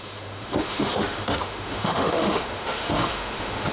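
Clear plastic bag rustling and crinkling around a street-light housing as it is handled by hand, with a few short, sharp crackles or knocks.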